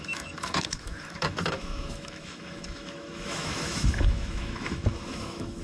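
Scattered clicks and knocks of fishing tackle against a boat, then a hooked fish splashing at the side of the hull about halfway through, followed by a few low thuds, all over a faint steady hum.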